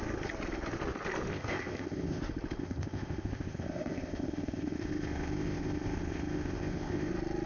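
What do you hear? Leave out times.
Suzuki DR200's single-cylinder four-stroke engine running steadily under way.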